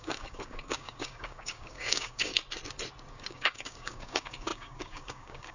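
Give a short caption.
Close-miked eating of a large marinated black tiger shrimp: many small wet clicks and crackles of lips, shell and flesh as it is bitten and sucked.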